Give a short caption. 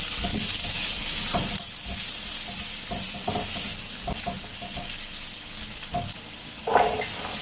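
Chopped food sizzling in hot oil in a nonstick frying pan, stirred with a spatula that scrapes and taps the pan.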